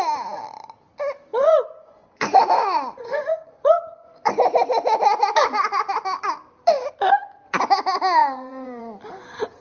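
A toddler laughing hard in repeated bursts, including a fast run of ha-ha-ha pulses about halfway through, with his mother laughing along. The laughter dies down near the end.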